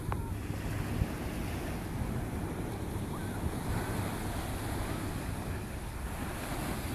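Ocean surf washing in and breaking in shallow water at the shoreline, a steady rushing wash, with wind buffeting the microphone.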